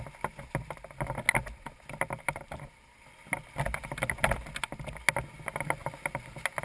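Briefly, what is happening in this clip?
BMW F650GS Dakar's single-cylinder engine running while the motorcycle rides over a rough dirt track, with frequent knocks and rattles from the bumps.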